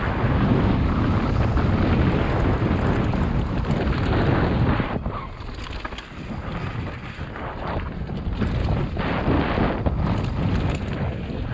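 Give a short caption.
Wind buffeting an action camera's microphone over the rumble and rattle of a mountain bike descending dry dirt singletrack at speed, with scattered knocks from the bumps.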